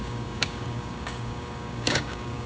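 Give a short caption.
A handful of small, sharp clicks as a fingernail picks at tiny ceramic chip capacitors on a circuit board.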